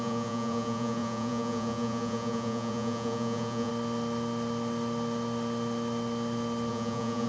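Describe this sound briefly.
Thermoforming machine running: a steady mechanical hum with several held tones that does not change.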